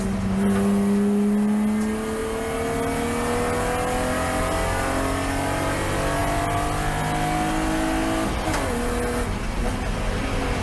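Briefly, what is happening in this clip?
BMW E36 Spec3 race car's straight-six engine heard from inside the cockpit at racing speed: the engine note climbs steadily, drops back at each upshift and climbs again.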